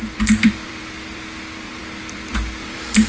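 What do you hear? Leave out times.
Computer keyboard keys pressed one at a time, about a dozen separate clicks, some in quick runs.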